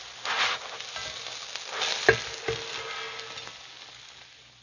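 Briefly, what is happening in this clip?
Soft-tofu and zucchini pancake batter frying in oil in a pan: a steady hiss dotted with many small pops.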